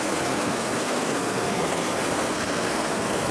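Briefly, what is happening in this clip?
Fast river current rushing steadily through choppy rapids below a dam, a loud continuous wash of water close to the microphone.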